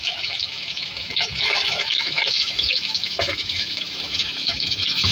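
Parrotfish pieces frying in hot oil in a steel wok, with irregular crackling and spitting. Near the end comes a louder knock as a utensil works in the pan.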